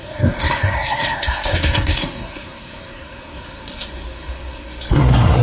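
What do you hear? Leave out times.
Computer keyboard keystrokes as a password is typed.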